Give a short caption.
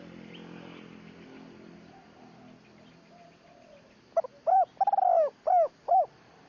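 Spotted dove cooing its double-voiced call (giọng đôi): four phrases, each a run of several quick coos. It is a caged decoy bird calling to lure wild doves.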